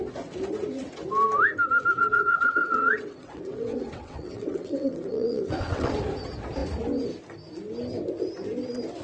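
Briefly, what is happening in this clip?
Several racing pigeons cooing over and over in their loft, one coo after another.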